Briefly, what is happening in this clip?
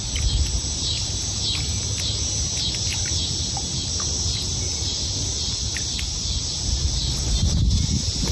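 Outdoor feeder ambience.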